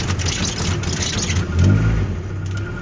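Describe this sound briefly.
Cold engine started without choke in cold weather.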